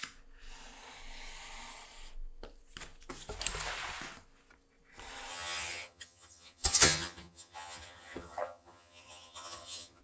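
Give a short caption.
Utility knife blade slicing through vegetable-tanned leather along a steel ruler in several long rasping strokes, with two sharp knocks among them. Before that, fainter scratching of a scribe tracing a pattern on the leather.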